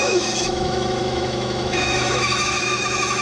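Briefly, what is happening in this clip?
Bandsaw running and cutting a series of slots into a thick wooden board: a steady motor hum under the hiss of the blade.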